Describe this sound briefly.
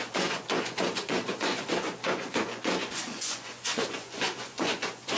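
Soapy wet hands patting and rubbing wet wool roving through a plastic mesh.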